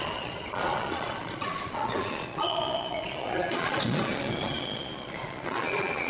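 Badminton rally: rackets striking a shuttlecock, four sharp hits spaced one to two seconds apart, ringing in a large hall, with short high squeaks between the hits.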